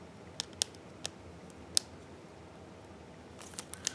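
A handful of short, sharp clicks and crinkles from a thin clear plastic card sleeve being handled as a trading card is slid into it. The clicks are clustered in the first couple of seconds, with a few more near the end.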